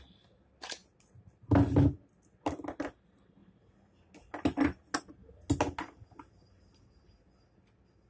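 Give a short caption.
Angle grinder parts being handled and worked with a screwdriver on a workbench: an irregular series of sharp clicks, knocks and clinks of metal and plastic.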